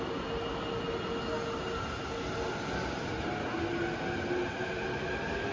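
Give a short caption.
JR East 651 series electric train pulling out slowly: a steady running rumble from the wheels.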